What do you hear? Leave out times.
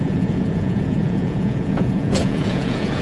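Scania 144L truck's 14-litre V8 diesel running steadily at low revs, heard from inside the cab as the truck creeps along.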